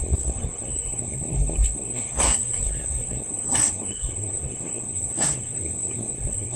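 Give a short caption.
Insects droning steadily at one high pitch.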